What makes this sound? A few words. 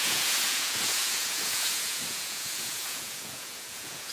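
snowshoe footsteps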